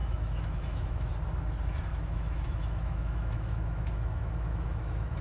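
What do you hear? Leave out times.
Scania N94UD double-decker bus's engine and running noise heard from inside the upper deck while the bus is on the move: a steady low drone under road and body rattle noise.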